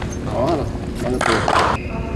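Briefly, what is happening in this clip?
Indistinct voices of people talking on an indoor court.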